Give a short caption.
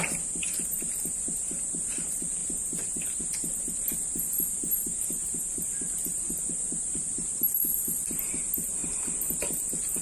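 Wooden spatula stirring chicken pieces in a non-stick frying pan.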